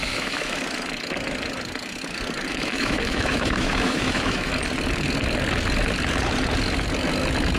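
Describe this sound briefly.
Full-suspension mountain bike, a Calibre Sentry, ridden along dirt singletrack: tyre noise on the trail with the rattle and clatter of the bike over roots and stones, and wind rumbling on the microphone.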